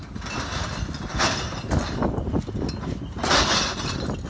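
Glass bottles clinking and rattling together inside a wheelie bin as it is moved, with two louder rattles.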